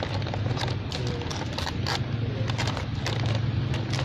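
Crinkling and crackling of a plastic snack bag being handled by macaques: irregular sharp clicks over a steady low hum.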